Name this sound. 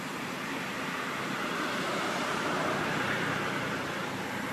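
traffic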